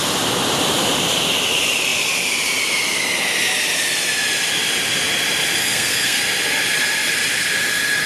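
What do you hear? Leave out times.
F-16 fighter's jet engine running on the ground: a steady high whine over a hiss.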